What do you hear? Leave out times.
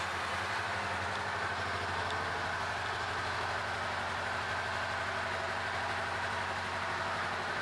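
A few faint clicks.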